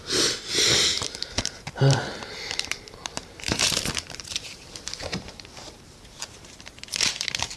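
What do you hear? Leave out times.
Foil booster-pack wrapper of a trading-card pack crinkling and tearing as it is opened by hand, in irregular rustling bursts.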